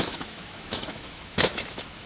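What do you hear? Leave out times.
Electromechanical signal relays clicking in a rapid, even rhythm inside a trackside railroad relay case, with a few louder sharp clicks among them.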